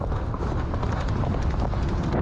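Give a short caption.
Hoofbeats of a horse running on a dirt road, a quick irregular string of strikes under a constant low rumble of wind on the microphone.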